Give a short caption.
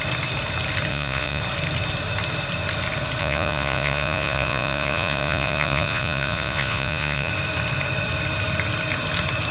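Whole chicken deep-frying in hot oil in a wok: a steady sizzle with fine crackles and pops throughout. A faint steady hum of a few tones runs underneath.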